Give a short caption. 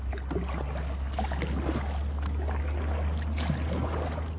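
Kayak paddle strokes dipping, splashing and dripping in the river.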